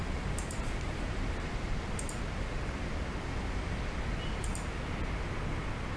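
Computer mouse clicking, faint: three clicks, each a quick pair of ticks, spaced a couple of seconds apart, over steady low room noise.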